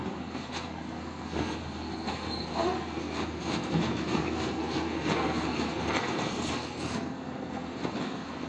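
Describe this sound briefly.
SANY SY35C mini excavator's engine running under load with its hydraulics working as it drives its steel tracks up onto a lorry's flatbed.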